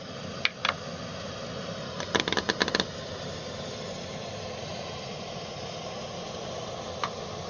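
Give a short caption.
Hard plastic toy food and a plastic spoon clicking and clattering against a small plastic toy pot as they are stirred, in bursts of quick light taps with pauses between. A steady hiss runs underneath.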